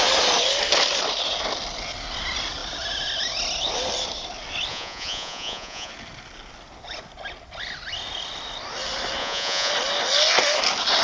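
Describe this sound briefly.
Brushless electric RC truck being driven hard on dirt: the motor whine rises and falls in short bursts of throttle, over the hiss and scrabble of tires sliding on loose ground. It swells and fades several times as the truck passes.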